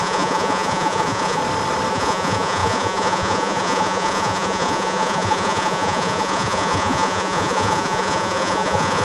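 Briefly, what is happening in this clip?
Fire apparatus engines idling steadily at the scene: a constant, even engine noise with a steady mid-pitched hum running through it.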